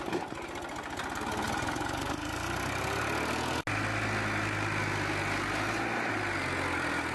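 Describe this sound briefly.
Massey Ferguson tractor's diesel engine running under load, pulling a trailer fully loaded with sand. The engine speed rises and falls repeatedly.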